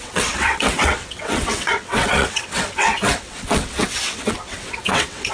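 A dog burrowing its nose into a duvet: rustling bedding and sniffing in short, irregular bursts.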